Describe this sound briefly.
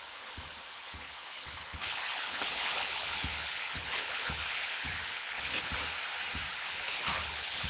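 Cauliflower and potato pieces sizzling in hot oil in a steel kadhai, stirred with a metal spatula that scrapes and clicks against the pan.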